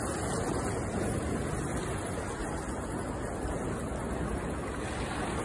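Small sea waves washing against the boulders of a rocky breakwater, a steady rushing noise.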